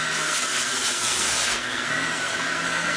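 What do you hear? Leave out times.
Electric centrifugal juicer switched on, its motor spinning up and running with a steady whine.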